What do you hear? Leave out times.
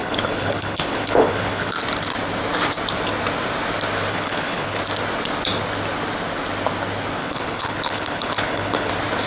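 Close-miked eating of steamed mud crab: chewing, lip smacks and finger sucking, with scattered sharp clicks and small cracks as shell pieces are picked apart.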